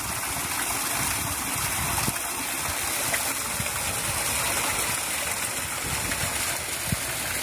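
Steady rush of a small cascade of water running over and between rocks, with the stream running low.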